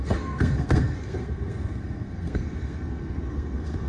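Two sharp thuds in quick succession, about a third of a second apart, just under a second in, over a low steady background hum.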